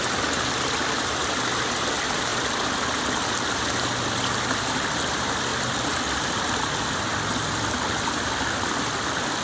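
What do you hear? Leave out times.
Spring water running out of a small dammed pool and splashing down over mossy rocks in a small cascade.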